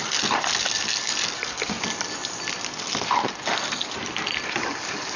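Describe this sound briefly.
Garden-hose spray hissing and splattering onto a wet wooden deck. Irregular splashes and clicks break in as a Weimaraner snaps and laps at the stream.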